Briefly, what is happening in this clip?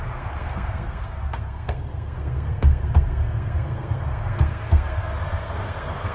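Bachmann Class 121 OO-gauge model diesel railcar running on model railway track: a steady rumble and hum from its motor and wheels, with frequent sharp clicks as it rolls over the track.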